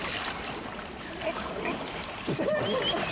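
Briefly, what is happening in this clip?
River water sloshing around people and elephants wading.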